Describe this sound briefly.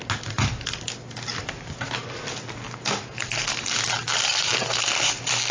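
Foil trading-card pack wrappers crinkling and tearing as packs are ripped open and handled, in spells of crackling with short quieter gaps.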